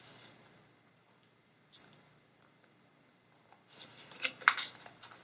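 Light handling of paper and adhesive mounting squares: short, soft rustles and crackles as a paper label is picked up and foam mounting squares are peeled from their backing. The crackling is busiest in the last two seconds.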